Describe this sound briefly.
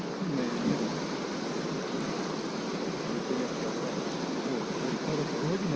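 Mountain river water rushing steadily, a constant even noise with no breaks.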